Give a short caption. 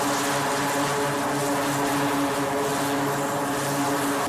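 A C-2A Greyhound's twin turboprop engines running with a steady, multi-tone propeller drone.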